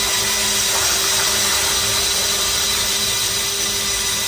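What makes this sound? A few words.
cordless drill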